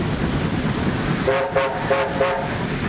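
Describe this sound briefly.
Steam trains running side by side at speed: a steady rumble of wheels and exhaust.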